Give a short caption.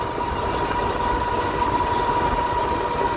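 GE C44-9W diesel-electric locomotive running at track speed, heard from a vehicle pacing alongside. It is a steady rumbling drone with a constant high whine, over wind and road noise.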